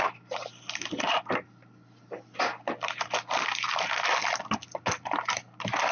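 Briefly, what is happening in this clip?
A hockey card hobby box being torn open and its foil-wrapped card packs handled and ripped open, in irregular bursts of crinkling and tearing with short pauses between them.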